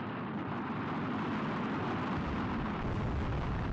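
Rocket launch roar from the clip's soundtrack: a steady, rumbling noise that cuts off suddenly at the end.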